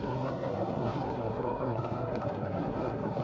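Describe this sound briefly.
Volvo B9TL double-decker bus's six-cylinder diesel engine and driveline running while the bus drives, heard from inside the passenger saloon.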